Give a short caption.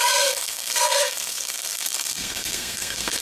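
Cubes of firm tofu sizzling and crackling in hot oil in a cast-iron skillet.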